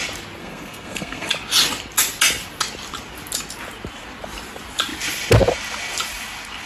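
Eating sounds: faint chewing and mouth clicks, with a single loud, dull thump about five and a half seconds in.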